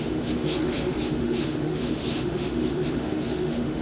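Double open comb safety razor (a Yaqi) scraping through lathered stubble in short, rapid strokes, a crisp rasp about four or five times a second.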